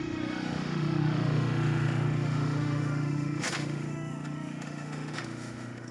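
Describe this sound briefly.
A motor vehicle's engine going past.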